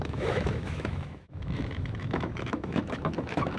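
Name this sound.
strap buckle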